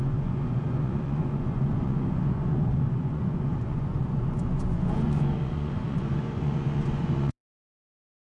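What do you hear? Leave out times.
Engine and road noise of a 2009 Nissan 370Z's V6 heard from inside the cabin while driving at highway speed, steady and loud.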